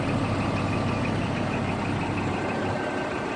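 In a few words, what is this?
truck engine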